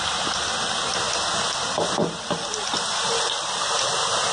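Strands of omapodi (gram-flour sev) deep-frying in hot oil, a steady sizzling hiss with small pops. Two short, sharp sounds stand out about two seconds in.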